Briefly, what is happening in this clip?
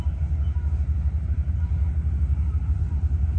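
Combine harvester engine and machinery running steadily with a deep, even low rumble.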